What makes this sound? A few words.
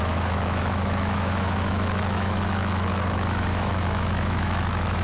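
airplane engine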